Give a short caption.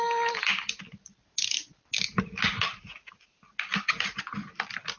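Plastic packaging of a glue tape roller crinkling and tearing in irregular bursts as it is unwrapped by hand.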